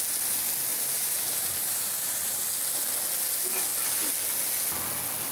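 Food sizzling steadily on a propane flat-top griddle: diced potatoes, mushrooms and strips of meat frying in freshly added butter.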